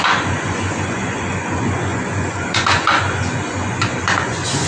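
Metal spoon clicking against the side of a small plastic bowl while an egg is beaten: a handful of short, sharp clicks, in pairs, over a faint low hum.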